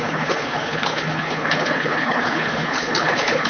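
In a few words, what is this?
keyboard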